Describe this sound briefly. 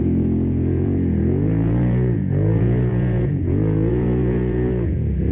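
Quad bike (ATV) engine revving hard under load in deep mud, its pitch dropping and climbing back several times as the throttle is worked.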